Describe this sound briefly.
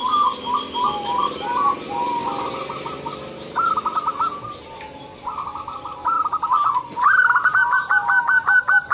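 Zebra doves (perkutut) cooing in rapid staccato phrases, several birds overlapping and answering one another.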